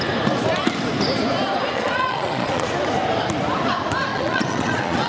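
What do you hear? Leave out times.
Youth basketball game in a gym: a basketball bouncing on the hardwood floor under steady, indistinct talk from players and spectators.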